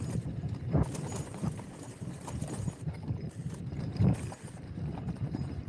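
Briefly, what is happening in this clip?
Mountain bike riding over a rough dirt trail: a steady rattle and clatter of tyres and bike, with irregular sharp knocks as it hits bumps.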